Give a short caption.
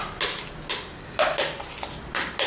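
Metal spoon scraping and knocking against the inside of a mixing bowl as thick quiche filling is scraped out.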